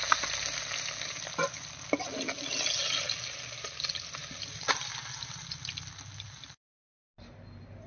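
Pabda fish frying in hot mustard oil in a kadai: a steady sizzle with scattered sharp clicks of a metal spatula against the pan and fish. It cuts off suddenly about six and a half seconds in, leaving only faint background sound.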